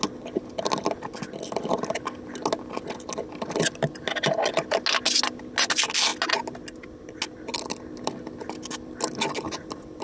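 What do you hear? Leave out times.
Plastic LEGO bricks clicking and tapping as they are picked from a loose pile and pressed onto a baseplate.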